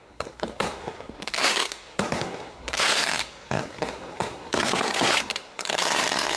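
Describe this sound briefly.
Benwell 'Midnight Mayhem' 25-shot firework cake firing.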